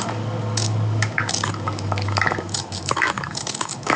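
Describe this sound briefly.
Kitchen knife peeling and cutting raw green bananas over a metal pot, with irregular sharp clicks and taps as the blade and dropped pieces strike the pot.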